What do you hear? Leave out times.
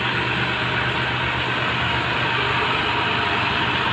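TAFE tractor's diesel engine running steadily at low revs as the tractor, fitted with a front-end loader, creeps forward.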